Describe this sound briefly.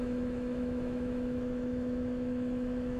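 2024 Kawasaki Ninja ZX-6R's inline-four engine running steadily under way.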